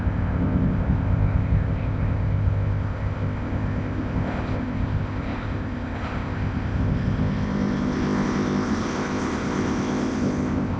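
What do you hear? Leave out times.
Suzuki V-Strom 800DE's parallel-twin engine running under way over a rush of road noise.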